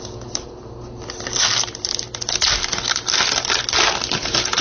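Foil wrapper of a Panini Illusions basketball card pack being torn open by hand, crinkling and ripping in a dense run of sharp crackles that starts about one and a half seconds in.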